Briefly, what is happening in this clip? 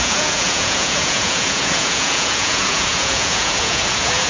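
Water of the Trevi Fountain cascading over its travertine rocks into the basin: a steady, unbroken rush, with faint voices in the background.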